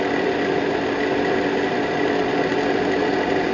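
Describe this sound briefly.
Daiwa DM-3H engine lathe switched on and running steadily, its headstock gears giving a steady whine as a turning tool takes a test cut on a spinning metal bar.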